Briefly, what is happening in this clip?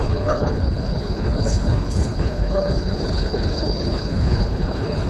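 Tram running on street rails.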